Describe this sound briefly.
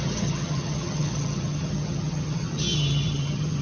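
A steady low engine hum, like a motor vehicle running nearby, over a constant noise haze.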